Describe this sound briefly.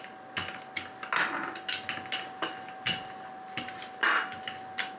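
Wooden rolling pin rolling out dough on a stone countertop, knocking and clacking against the counter at irregular intervals, a few sharp knocks louder than the rest. A faint steady hum runs underneath.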